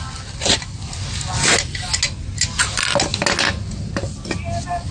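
Steel tongue-and-groove pliers clinking and scraping against a copper pipe and fitting as they are picked up and clamped on: a series of short, irregular metallic clicks.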